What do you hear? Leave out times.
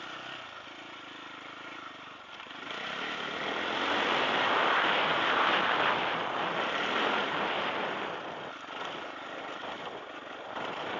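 Sherco enduro motorcycle ridden over a rough dirt trail, the engine rising and falling with the throttle under a rush of wind on the microphone.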